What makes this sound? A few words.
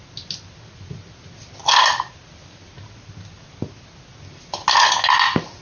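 nuts pouring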